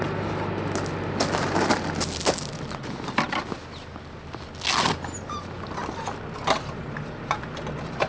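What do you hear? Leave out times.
Camping gear handled at an aluminium storage box: a run of separate sharp knocks, clinks and clatters as a lid is opened and items are moved about.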